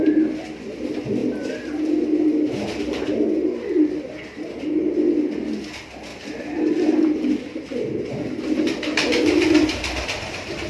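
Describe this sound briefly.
Domestic pigeons cooing.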